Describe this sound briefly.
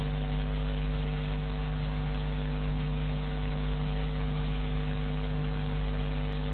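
Steady electrical mains hum, a low 50 Hz buzz with its overtones, over a constant hiss from the recording's own circuitry. It does not change at all as the narrowboat passes.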